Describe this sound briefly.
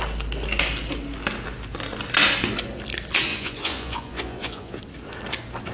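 A person eating close to the microphone: wet chewing, with sharp crunching bites in clusters.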